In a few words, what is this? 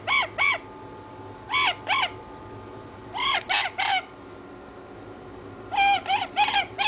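toucan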